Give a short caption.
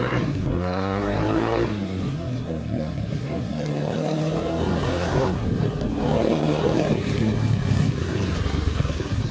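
A small engine running close by, its pitch rising and falling as it revs.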